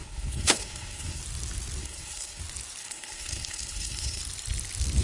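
A broadhead-tipped arrow strikes a water-filled plastic milk jug with one sharp smack less than a second in, punching through it; water then streams and trickles out of the holes, with wind rumbling on the microphone.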